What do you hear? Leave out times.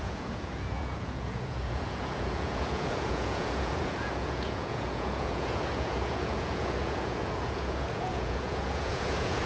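Ocean surf breaking and washing up on a sand beach.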